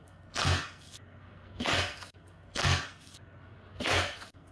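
Crinkly plastic balloon film squeezed and rubbed between a child's palms, making four short swishes about a second apart.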